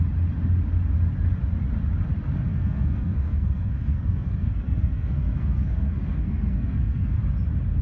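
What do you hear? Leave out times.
CSX freight train's cars rolling past: a steady low rumble of steel wheels on rail.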